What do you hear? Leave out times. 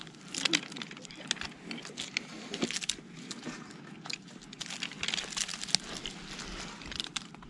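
Rustling and scraping of climbing rope, clothing and bark as a climber works against a pine trunk, with scattered sharp clicks of carabiners and rope hardware at irregular moments.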